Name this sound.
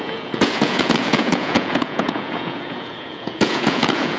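fireworks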